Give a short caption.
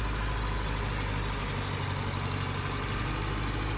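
Engine of a heavily loaded log truck running steadily under load as the truck crawls through soft mud on a steep dirt track.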